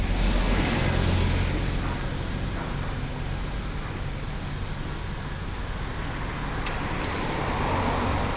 太麻里街74-78號, Tavualje St., Taimali Township - Morning street
Morning street, Traffic sound, Bird cry, Seafood shop
Binaural recordings, Sony PCM D100+ Soundman OKM II
Taitung County, Taiwan, 1 April 2018